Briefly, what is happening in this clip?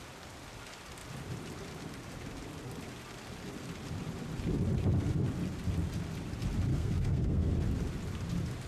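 A steady rushing noise like rain, with low rumbles that swell and fade several times.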